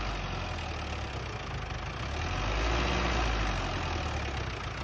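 Sonalika DI 750 III tractor's diesel engine running under load while dragging a disc harrow, a steady low drone that grows a little louder about halfway through. The engine is straining: it cannot pull the harrow, even with the lift used, in the driver's words.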